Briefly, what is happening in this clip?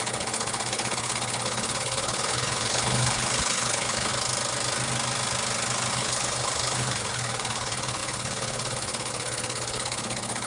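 Vintage Pfaff 130 sewing machine running under its belt-driven electric motor: a steady motor hum with the fast, even clatter of the needle mechanism.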